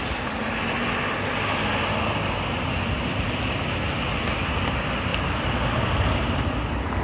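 Road traffic: a steady rush of car tyre noise on the road, slowly growing louder. Wind starts buffeting the microphone near the end.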